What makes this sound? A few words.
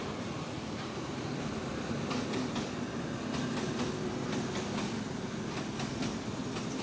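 diesel locomotive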